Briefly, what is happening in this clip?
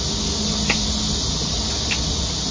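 A person eating jajangmyeon noodles.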